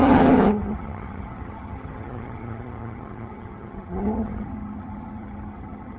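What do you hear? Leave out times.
BMW 340i's B58 turbocharged straight-six with an M Performance exhaust, heard from inside the cabin: it runs steadily at light throttle.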